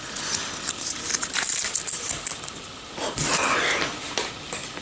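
Rustling and crinkling of the Lightning-to-USB cable's packaging as it is handled and pulled open, with scattered sharp clicks; the loudest bursts come about one and a half seconds in and again past the halfway mark.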